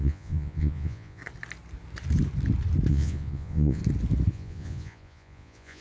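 Wind buffeting the phone's microphone in irregular low rumbling gusts, dying down about five seconds in.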